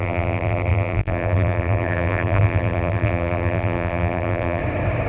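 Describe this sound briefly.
Steady low hum with a rushing noise from the stove while a pot of somen noodles boils.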